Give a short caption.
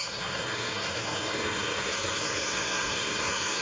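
Homemade gas-turbine jet engine running on a test stand.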